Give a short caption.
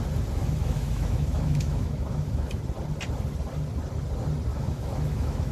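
Fishing boat's engine running with a steady low drone, with wind buffeting the microphone.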